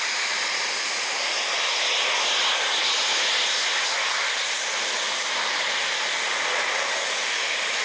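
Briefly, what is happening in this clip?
Hydrogen peroxide rocket belt firing in flight.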